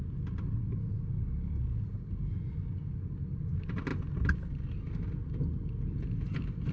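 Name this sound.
rumble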